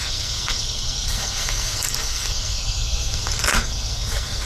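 Packing wrap being handled and pulled off: faint rustling with a few small clicks, then one short, sharp rustle of the wrap about three-quarters of the way in.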